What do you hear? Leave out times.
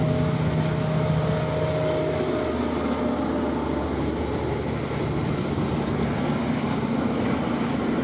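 DL-class diesel-electric locomotive DL 9072 rumbling closer under power.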